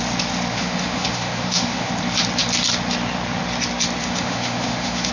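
Fingers picking and tugging at a sealed food package that won't open, giving scattered small crinkles and clicks, with a brief cluster about halfway through. A steady low hum runs underneath.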